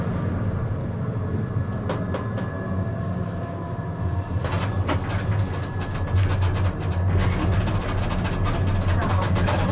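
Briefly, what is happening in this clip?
Siemens Avenio low-floor tram running on street track: a steady rumble of wheels on rail, with a whine from the electric traction drive that drifts up and down in pitch.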